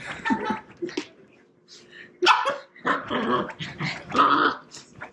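Two Shiba Inus, an adult and a young puppy, growling and barking at each other in play, in a string of short bursts with a brief pause about one and a half seconds in.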